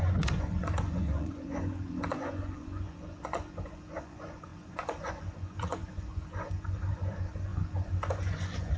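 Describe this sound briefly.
A series of irregular sharp clicks and knocks over a steady low hum.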